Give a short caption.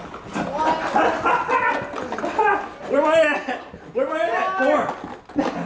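Excited human voices shouting almost without a break. The pitch rises and falls loudly, and the words are not clear.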